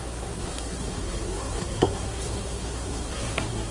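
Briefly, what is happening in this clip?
Chewing and mouth sounds of someone eating with her hands, with lip smacks and many small wet clicks.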